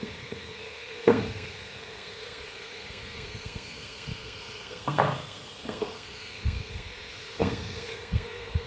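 Shredded cabbage and green capsicum frying in hot oil in an aluminium pot, a steady sizzling hiss as they are tipped in and stirred with a wooden spatula. A few sharp knocks against the pot are heard, the loudest about a second in.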